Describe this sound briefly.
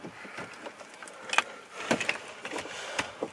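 Keys and a key fob jangling, with irregular sharp clicks and plastic rattles as the key is worked in the ignition lock at a pickup's steering column.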